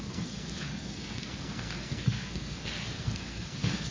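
Steady room hum with scattered rustling and a few light knocks, as papers are handled and people move about between speakers.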